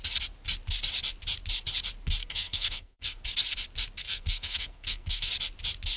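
Marker pen scratching in quick, repeated drawing strokes, with a brief pause about three seconds in.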